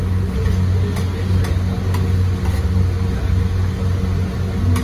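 Metal spatula stirring rice on a large iron tawa, with a few sharp clicks as it strikes the pan. Underneath is a steady low mechanical hum, the loudest sound throughout.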